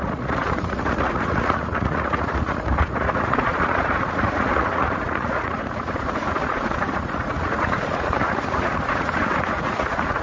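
Steady rush of wind on the microphone as a small fishing boat runs out to sea gathering speed, with its engine and the water along the hull underneath.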